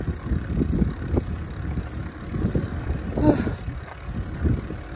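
Wind buffeting the microphone while riding a bicycle: an irregular rumble that rises and falls. There is a short pitched sound about three and a half seconds in.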